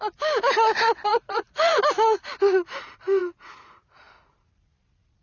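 A high-pitched voice in a rapid run of short, breathy vocal bursts, each rising and falling in pitch, growing sparser and fading out about three and a half seconds in.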